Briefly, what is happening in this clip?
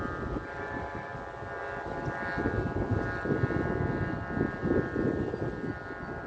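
Bamboo kite flutes on kites high overhead droning together in the wind, a chord of many steady tones held without a break, with gusts of wind rumbling on the microphone.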